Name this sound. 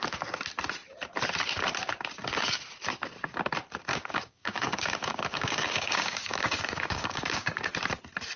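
paper bag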